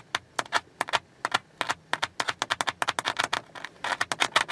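Oval car door speaker crackling with irregular clicks and pops ('static') as a battery is held to its terminal wires, each make and break of contact jolting the cone. The clicks come thicker near the end. This is the battery test used to find which car wires lead to which speaker.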